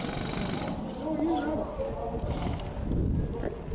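Distant voices shouting briefly over a steady low rumble on the microphone, with one sharp click near the end.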